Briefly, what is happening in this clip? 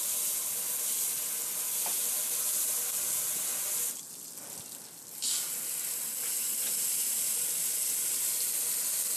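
Water from a garden hose spray nozzle spattering steadily onto a metal gas grill.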